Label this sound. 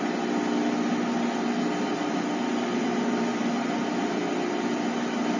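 slitting machine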